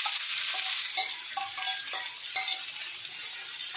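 Freshly added sliced onions sizzling in hot oil with popping mustard seeds in an iron pan. The sizzle is loud for about the first second, then settles to a quieter frying hiss with scattered small crackles. There is one sharp knock near the end.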